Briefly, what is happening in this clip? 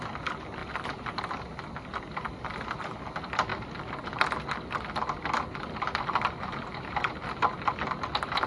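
Heavy rain hitting a window pane: a dense, irregular patter of drop hits over a steady hiss of downpour.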